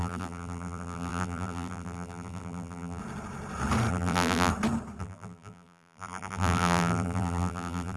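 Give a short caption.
Single-seater hill-climb car's engine heard from on board, idling while stationary and repeatedly blipped, so the revs jump and fall back.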